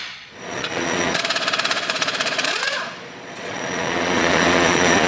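Air impact wrench hammering a bolt into a cast engine block, driving it tight to try to snap it. It runs in two bursts: a fast rattle for about two seconds, a short pause, then a louder, steadier run near the end.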